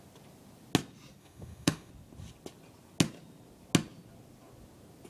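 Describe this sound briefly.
Basketball bouncing on hard pavement.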